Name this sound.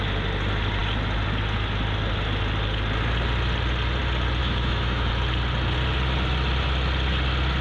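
boat engine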